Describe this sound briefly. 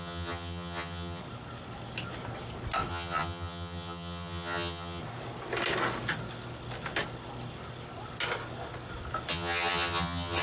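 Scattered metallic clinks and clanks of hoist chain and hand tools against an outboard motor's mounting bracket.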